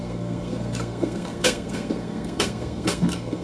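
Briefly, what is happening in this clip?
A person chewing food with a few short, soft mouth clicks and smacks, over a steady low hum.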